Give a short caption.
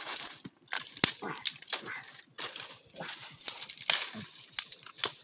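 Dry twigs and brushwood snapping and rustling as they are broken and gathered by hand, an irregular string of sharp cracks.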